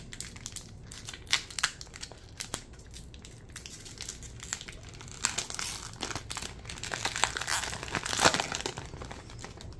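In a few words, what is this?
foil wrapper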